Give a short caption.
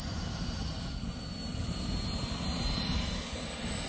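KingTech K-210 G4+ model jet turbine running as the RC jet taxis and stands.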